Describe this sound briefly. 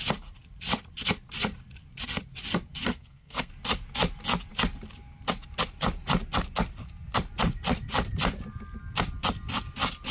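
Large curved-blade knife slicing and chopping an onion on a wooden cutting board: a run of sharp knife strikes on the board.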